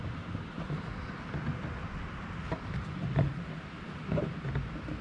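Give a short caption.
Hands working a rubber V-belt over an engine's cooling-fan blades: a few scattered light knocks and clicks with some rubbing, over a steady background hiss.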